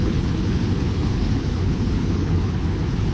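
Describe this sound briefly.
Steady, loud rushing of river water at the dam, heavy in the low range.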